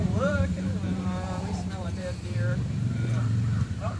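A person's voice calling out in drawn-out, pitch-bending calls, over a steady low hum.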